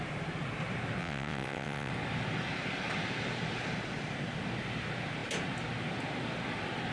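Steady outdoor background noise, an even rumble and hiss, with one sharp click about five seconds in.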